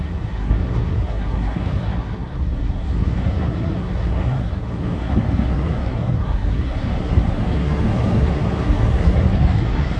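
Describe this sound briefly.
A 4x4 vehicle driving on a dirt trail.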